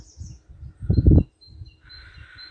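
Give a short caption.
Woodland birds calling, with short high chirps and call phrases scattered through, over intermittent low rumbling on the microphone and a few sharp clicks.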